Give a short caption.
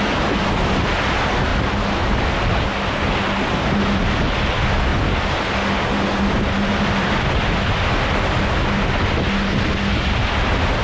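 Wind buffeting the microphone and water rushing past the hulls of a Dragonfly 25 Sport trimaran under sail, as a steady rush of noise. A steady low hum drops in and out over it.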